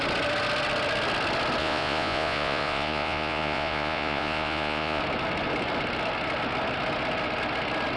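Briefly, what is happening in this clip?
1956 Farmall Cub's four-cylinder flathead engine running steadily while the tractor is driven.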